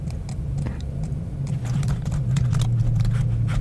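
Computer keyboard typing and mouse clicks: a quick, irregular run of faint soft clicks over a low steady hum.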